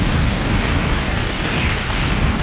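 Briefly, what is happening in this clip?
Wind rushing over the microphone of a camera on a moving motorcycle.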